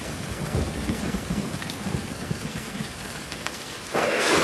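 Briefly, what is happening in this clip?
Rain falling steadily with low thunder rumbling.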